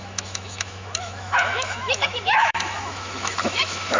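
Dog giving high-pitched yips and barks, a cluster of them in the middle and one more near the end. A run of sharp clicks comes in the first second, over a low steady hum.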